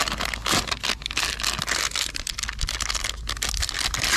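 Close handling noise of hands working on a wooden cutting board: a busy run of small clicks, rustles and crinkles, with a sharper knock about a second in and another near the end, over a steady low rumble.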